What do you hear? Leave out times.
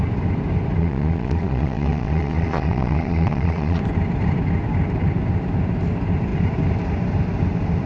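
Class 50 diesel-electric locomotive's English Electric 16-cylinder engine running with a steady low throb.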